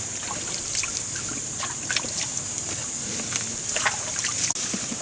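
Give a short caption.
A steady high-pitched insect drone, typical of cicadas, with scattered clicks and light knocks over it.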